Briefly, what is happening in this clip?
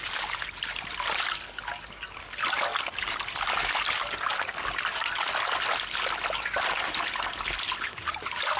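Hands swishing and rubbing lettuce in a metal basin of water: repeated splashing and sloshing.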